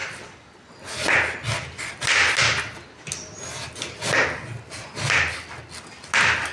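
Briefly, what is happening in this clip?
Kitchen knife cutting through watermelon rind and flesh on a plastic cutting board.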